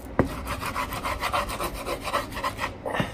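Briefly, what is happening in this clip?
Wooden spatula scraping and pushing egg around a frying pan in quick repeated strokes, with a couple of sharp knocks against the pan.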